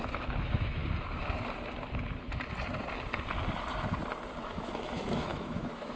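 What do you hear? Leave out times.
Wind buffeting the microphone of an action camera carried on a moving mountain bike, with rumbling trail and tyre noise underneath.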